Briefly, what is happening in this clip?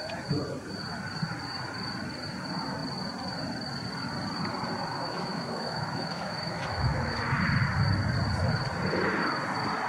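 Crickets chirping steadily in the night, a single thin high tone that runs without a break.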